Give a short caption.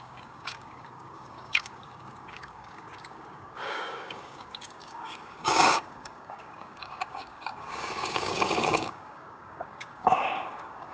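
Eating and handling food at a meal: light clicks and knocks of utensils and dishes, with a few brief rustling noises.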